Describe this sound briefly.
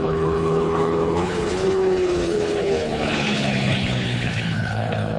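Pit bike engines running at high revs during a race. The pitch drops and climbs back several times as the bikes slow and accelerate again.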